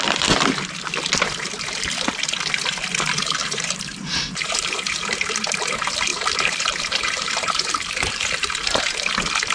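Steady trickle of water running into a wooden log trough. It opens with a brief clatter as a backpack is set down.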